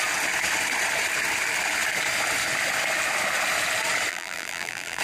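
Water jetting from a pipe into a fish pond, a steady splashing and running of water.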